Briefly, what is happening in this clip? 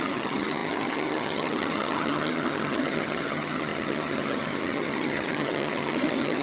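Stream water rushing steadily.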